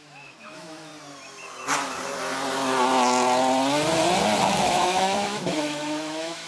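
Race car engine coming up to a hairpin: the engine note falls as the car brakes and changes down, then rises sharply as it accelerates out of the bend with some tyre noise. A sharp crack sounds about one and a half seconds in, and the engine note settles and fades as the car climbs away.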